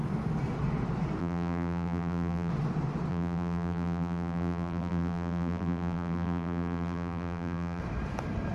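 MTR K-stock electric train departing an underground platform: a steady low hum and rumble as it starts to roll, then near the end a whine rising in pitch as the traction motors accelerate it away.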